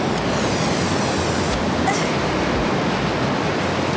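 Ocean surf rushing steadily: an even wash of noise with no distinct strokes.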